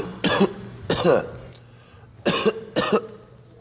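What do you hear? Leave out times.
A man coughing harshly in a run of about seven short coughs, set off by drawing smoke from a lit marijuana pipe.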